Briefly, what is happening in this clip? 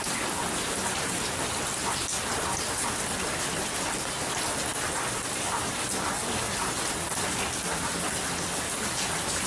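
A steady rain recording: an even hiss, strongest in the high end, scattered with many small ticks of drops.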